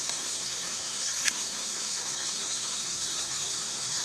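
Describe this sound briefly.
Antique Jost hot-air Stirling fan running fast and near silently with a faint low hum, under a steady high-pitched chirring that is the loudest sound.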